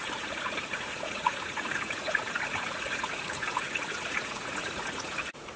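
A small rocky stream trickling into a shallow pool: a steady babble of water with small bright splashes. It stops abruptly about a second before the end, leaving a quieter outdoor background.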